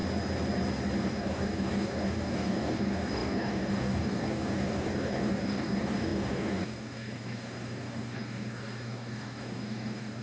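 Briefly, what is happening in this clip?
Spiral feeder (flexible screw conveyor) running steadily, its drive motor humming as the auger draws granular material down out of the hopper.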